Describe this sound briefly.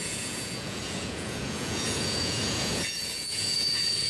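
Railroad tank cars of a freight train rolling past, their wheels squealing in several high, steady tones over the continuous rumble of the cars on the rails.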